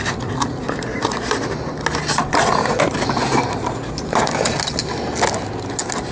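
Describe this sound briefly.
Cardboard box and plastic packaging being handled: scraping and crinkling with many sharp clicks, as a mini RC helicopter is worked out of its plastic tray.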